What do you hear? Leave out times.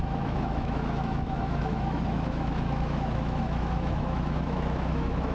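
Ride-on miniature railway train running along its track: a steady low motor drone with a faint held tone above it.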